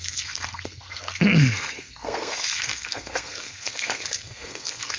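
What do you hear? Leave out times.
Footsteps splashing and sloshing through shallow, muddy water, with many small wet clicks.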